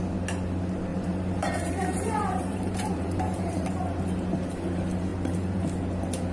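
A spatula scraping thick mango pulp out of a glass bowl into a stainless steel mixer jar: soft scrapes and wet plops, with a few light clicks and knocks, the sharpest about one and a half seconds in, over a steady low hum.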